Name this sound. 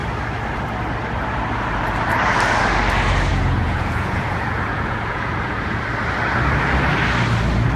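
outdoor ambience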